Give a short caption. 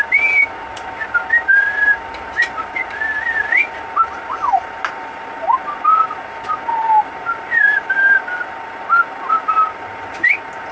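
Quick, short whistled chirps and little gliding trills throughout, over a faint steady tone, with scattered sharp clicks and taps as plastic utensils are set down on the table saw top.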